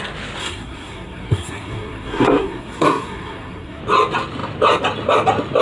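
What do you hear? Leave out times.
Tailor's scissors snipping through cotton cloth to cut a one-inch bias strip: a few separate crisp snips.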